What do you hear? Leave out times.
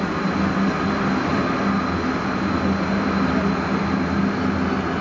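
Alstom NS-16 rubber-tyred metro train pulling away from the platform, a steady running noise with a low motor hum.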